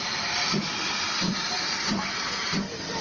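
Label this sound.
steam locomotive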